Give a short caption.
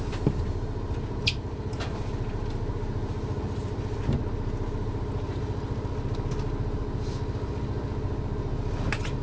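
Inside a Toyama Chihō Railway 10020 series electric train (ex-Eidan 3000 series running gear) as it comes to a stop at a station.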